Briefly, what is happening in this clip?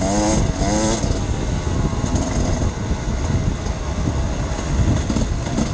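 Enduro motorcycle engine ridden off-road, its pitch rising and falling again and again as the throttle is opened and closed, over a steady rushing noise.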